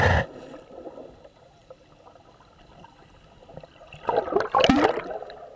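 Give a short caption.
Muffled underwater water sounds: gurgling and sloshing with a few louder rushes of water.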